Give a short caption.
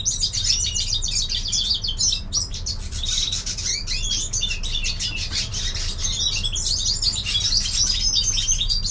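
European greenfinches singing in a cage: a continuous high twittering of rapid trills and chirps, with a few brief pauses, over a low steady hum.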